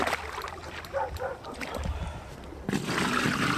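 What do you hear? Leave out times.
Water splashing at the lake's edge as a carp is lifted in a landing net.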